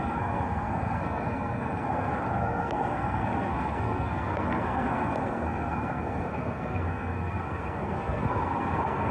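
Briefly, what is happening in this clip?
Fire truck's diesel engine idling steadily.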